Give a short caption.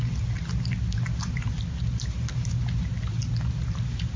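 Cat lapping water from a bowl: many quick, soft, wet tongue clicks, over a steady low hum.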